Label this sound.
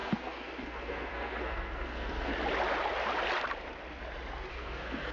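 noise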